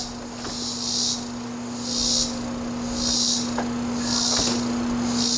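Ninja Woodfire outdoor grill humming steadily as it ignites its pellets. Over it comes a rhythmic high hissing chirp from an insect, about one pulse a second and growing louder, with a light knock about four seconds in.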